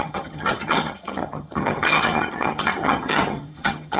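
Irregular knocks, clacks and scrapes of plastic pipe pieces and fittings being handled and set down on a wooden workbench, loudest about two and three seconds in.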